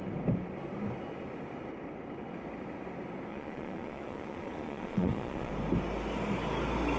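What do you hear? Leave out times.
Road traffic heard from inside a car stopped in traffic on a wet road: a steady hum with a few short dull thumps.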